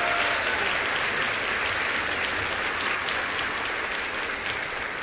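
Crowd applause: dense, steady clapping that eases slightly and then stops abruptly.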